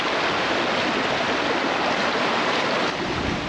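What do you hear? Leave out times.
Ocean surf washing onto a beach: a steady rush of wave noise.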